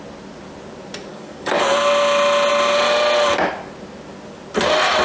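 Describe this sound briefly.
Tchibo bean-to-brew coffee machine's pump buzzing in bursts while it dispenses coffee into a mug. One burst stops just as the clip begins.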